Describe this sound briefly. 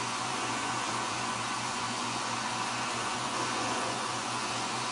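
World Dryer Model A cast-iron push-button warm-air hand dryer starting with a press of its button and running steadily. The blower sends out a rush of air over a steady low motor hum.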